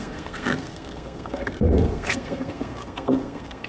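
Handling noises of gloved hands and a rag working on a plastic brake fluid reservoir cap with its level sensor: scattered rustles and light clicks, with one dull thump a little under two seconds in.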